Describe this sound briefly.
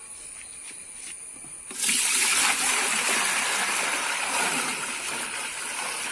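Water poured from a metal vessel into the bottom of a large aluminium idli steamer pot, splashing onto the shallow water already in it.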